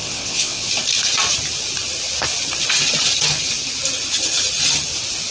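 Firewood crackling faintly in a wood-burning brick stove: a few small, irregular pops and clicks over a soft hiss.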